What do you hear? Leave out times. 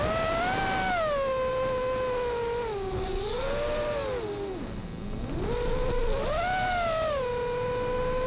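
Brushless motors of a Martian 220 FPV quadcopter whining in flight, the pitch rising and falling smoothly with the throttle.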